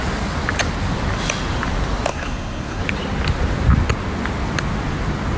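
Baby making clicking noises with his mouth: sharp, short clicks about every half second to second, around six distinct ones. A dull thump comes about three and a half seconds in.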